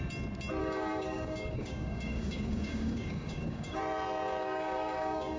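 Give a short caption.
Diesel locomotive horn on an EMD GP38-2 sounding for a grade crossing.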